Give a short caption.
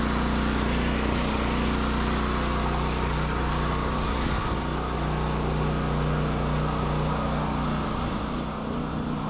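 Generac GP3250 portable generator's single-cylinder engine running steadily at an even pitch.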